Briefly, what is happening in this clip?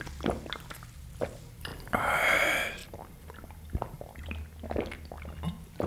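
Close-miked eating: chewing and crunching with many short clicks, as from a plastic fork and containers. Later come swallows of soda from a plastic bottle. A low steady hum runs underneath.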